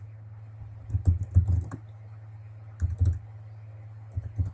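Typing on a computer keyboard in three short runs of keystrokes, over a steady low hum.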